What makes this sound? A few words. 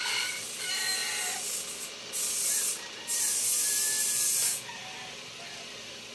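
sanding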